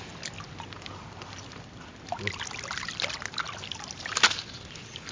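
A hand digging in a water-filled hole of soft mud: wet squelching and sloshing with scattered small clicks, and one sharper wet slap about four and a half seconds in.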